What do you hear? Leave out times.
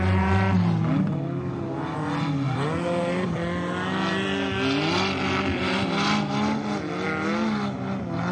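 Off-road side-by-side race buggy's engine revving up and down over and over under throttle.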